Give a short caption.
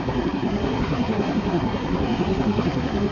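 A ferry boat's engine running steadily while the boat is underway, a loud, even drone.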